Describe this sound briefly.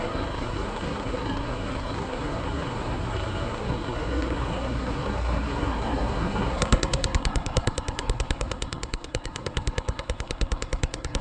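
Atwood Hydroflame 8520 RV furnace running through its ignition cycle.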